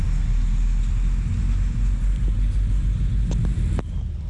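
Angkot minibus on the move: a steady low rumble of engine and road, with two sharp clicks near the end.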